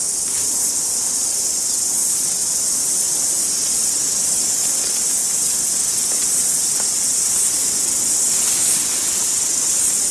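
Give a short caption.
Steady, high-pitched chorus of insects, unbroken throughout.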